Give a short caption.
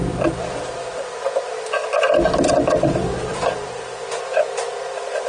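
A steel awl scratching and pressing into walnut through the screw holes of a brass half-mortise lock plate, marking the screw positions: many small scratches and ticks over a steady hum.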